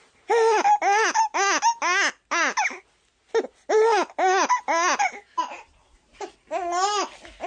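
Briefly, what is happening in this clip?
Newborn baby crying from hunger.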